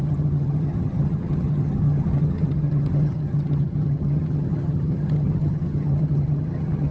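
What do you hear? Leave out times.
Steady low rumble inside the passenger cabin of a Boeing 747-400 on the ground, from its four jet engines.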